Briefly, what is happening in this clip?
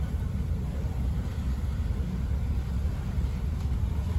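Star Ferry under way across the harbour: a steady low rumble.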